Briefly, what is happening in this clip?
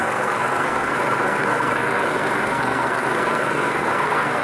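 Scania 112 truck's 11-litre straight-six diesel running steadily, heard from inside the cab.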